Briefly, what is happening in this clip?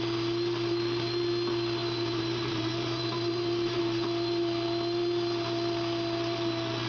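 Blendtec Kitchen Mill electric grain mill running loud while grinding wheat into flour: a steady high motor whine over a rushing hiss.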